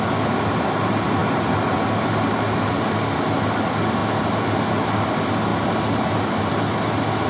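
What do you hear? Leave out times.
Old-style bathroom hand dryer running continuously: a steady rush of blown air with a low motor hum underneath.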